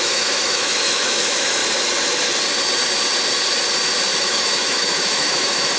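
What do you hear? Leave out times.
Shop vacuum running steadily with its nozzle at the bit, while a cordless drill with a taper bit slowly cuts a half-inch hole through a metal UTV clutch cover. A high, thin whine steps up and down a little now and then.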